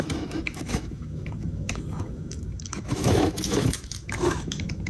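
Cardboard boxes rubbing and scraping against each other, with a few light knocks, as a heavy inner box is worked loose inside its cardboard shipping case. The loudest scrape comes a little past halfway.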